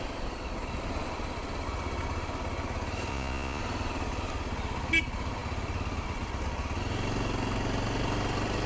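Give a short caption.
Motorcycle on the move, its engine pitch climbing and falling as it accelerates and eases off, over a steady rush of road and wind noise.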